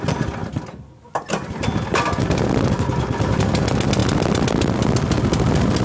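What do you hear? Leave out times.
Baja Warrior mini bike's 196cc four-stroke single-cylinder engine being pull-started on half choke.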